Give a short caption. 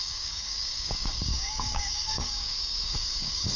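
Zipline trolley running along the cable, a steady high hiss, with wind buffeting the microphone and scattered sharp knocks on the camera.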